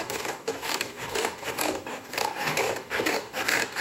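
A blade cutting and scraping at a cardboard box, a run of irregular short scratchy strokes.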